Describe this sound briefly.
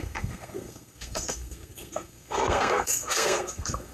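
A cotton T-shirt with a heat-transfer sheet on it rustling and sliding as it is shifted and smoothed by hand on a heat press platen, with a few light taps.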